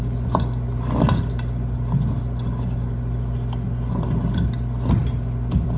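A few scattered light clicks and knocks of a black plastic weedless propeller being handled, pushed and twisted onto a Minn Kota trolling motor's prop shaft, over a steady low hum.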